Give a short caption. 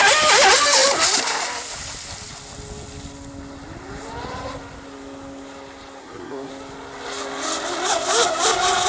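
Twin-motor 12S fast-electric RC drag hydroplane speeding across the water.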